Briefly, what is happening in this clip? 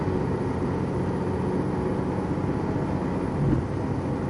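Detroit Diesel Series 60 inline-six diesel of a 2002 MCI D4000 coach running, heard from on board while the bus is under way.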